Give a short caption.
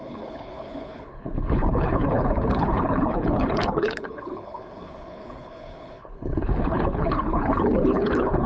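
Scuba diver breathing through a regulator underwater.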